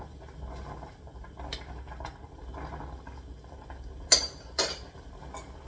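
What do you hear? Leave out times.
A metal utensil clinking against a saucepan while noodles are stirred in boiling water: a handful of short sharp clinks.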